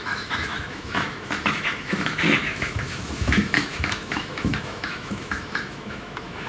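Golden retriever puppies playing: short, irregular whimpers and small calls, mixed with scattered clicks from their claws on a stone floor.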